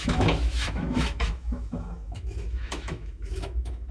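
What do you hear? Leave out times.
An old lift's wooden doors and folding metal lattice gate being worked by hand: scattered clicks and knocks.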